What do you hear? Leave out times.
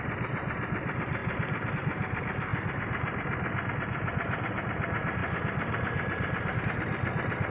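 Motorized outrigger boat's engine running steadily, heard from on board the boat, with a fast, even pulsing throb.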